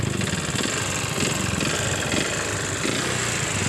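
Yamaha Jupiter MX single-cylinder four-stroke engine running rough, with a fast ticking rattle. The mechanic suspects the top end, the camshaft and rocker arms, with a little from the connecting rod. The engine has run out of oil and burns oil heavily, which suggests worn piston and rings.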